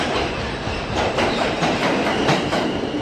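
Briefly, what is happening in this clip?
A New York City subway N train of R160-series cars pulling into an underground station. Wheels and rails rumble and clatter, building as the cars come alongside, with high steady squeals from the wheels as the train slows.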